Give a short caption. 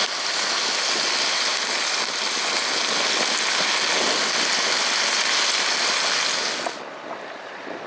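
Rushing stream water, a steady hiss, changing abruptly between shots.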